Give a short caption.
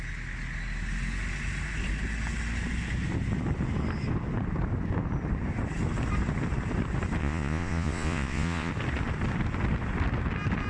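Engine and road rumble of a moving vehicle, with wind buffeting the microphone.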